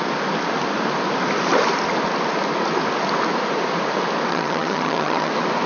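Small mountain trout stream rushing steadily.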